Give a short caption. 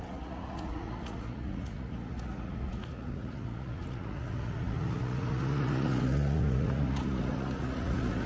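A car passing close by on the street.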